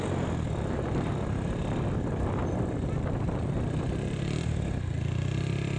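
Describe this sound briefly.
Honda Megapro single-cylinder four-stroke engine, swapped into a Yamaha Mio scooter, running as the bike rides along.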